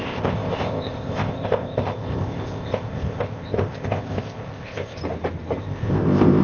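Ontario Northland passenger train cars rolling past close by: a steady rumble of wheels on the rails with many irregular clicks and knocks from the wheels and running gear.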